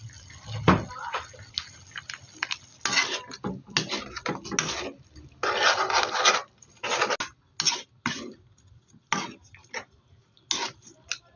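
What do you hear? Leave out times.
A metal spatula scraping and knocking against a wok as chicken pieces are stirred together with tomato paste.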